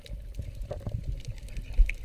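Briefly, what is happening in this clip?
Underwater sound picked up by a camera in its housing while a spearfisher swims over a reef: a steady low rumble of moving water, with scattered sharp clicks.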